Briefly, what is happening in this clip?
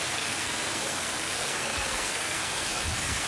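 A steady, even hiss, like rain or running water.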